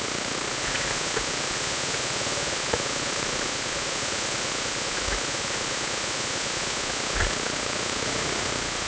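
Dirt bike riding over loose rock, heard through a helmet camera's microphone: a loud steady hiss with a high-pitched whine over it, the engine faint beneath, and a few knocks, one about half a second in, one about two and a half seconds in and one past the middle.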